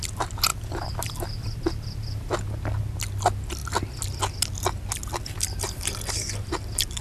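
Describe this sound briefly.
Close-up eating sounds of a man chewing raw beef: wet chewing, lip smacks and a quick run of mouth clicks, over a steady low hum.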